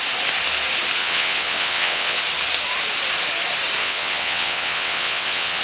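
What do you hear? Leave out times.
Maltese ground-firework wheel spinning, its rows of burning gerbs giving a steady, loud rushing hiss.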